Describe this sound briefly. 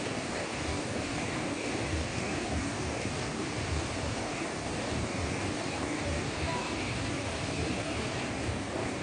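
Waterfall: a steady, loud rush of water pouring over rock ledges, heaviest in the low range.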